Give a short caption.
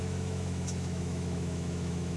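Case IH Puma 155 tractor's six-cylinder diesel engine running under load while it pulls a mounted reversible plough through the soil, heard from inside the cab.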